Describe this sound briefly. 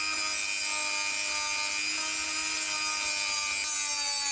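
Small rotary tool spinning a sanding drum against a metal part: a steady motor whine over a gritty rasp of abrasive on metal.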